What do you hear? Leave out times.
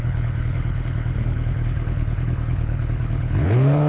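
Sport motorcycle's inline-four engine idling steadily, with five quick throttle blips in which the revs rise and drop back.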